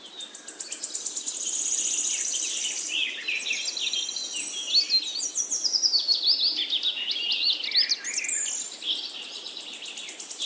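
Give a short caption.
Birds singing.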